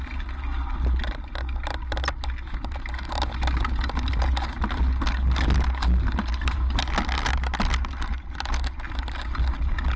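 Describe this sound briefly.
Mountain bike riding down a rocky, gravelly trail: tyres rolling over stones and the bike rattling with many quick knocks over the bumps, under a steady low wind rumble on the camera microphone.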